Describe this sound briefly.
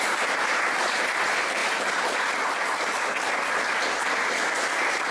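Audience applauding: sustained, even clapping from many hands at a steady level.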